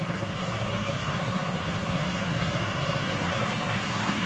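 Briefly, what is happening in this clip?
John Deere 7R 210 tractor's six-cylinder diesel engine running steadily under load while pulling a subsoiler through the ground.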